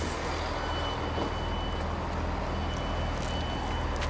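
Diesel multiple unit's engine idling while the train stands at a station, a steady low hum heard from inside the carriage. A faint high tone sounds on and off in two long stretches.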